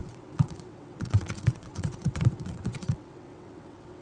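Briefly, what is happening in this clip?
Typing on a laptop keyboard.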